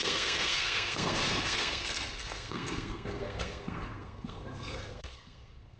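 Tennis rally on an indoor clay court: several sharp racket-on-ball hits spread through the moment, with shoes scuffing and sliding on the clay in between, in a large echoing hall.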